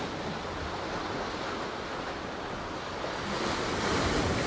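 Sea waves washing against the rocks of a breakwater, a steady rush of surf that grows a little louder near the end, with wind buffeting the microphone.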